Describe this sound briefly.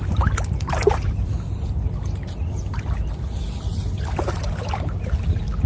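Shallow water splashing and sloshing in short irregular bursts as a person wades through a flooded grassy field and grabs at a fish by hand.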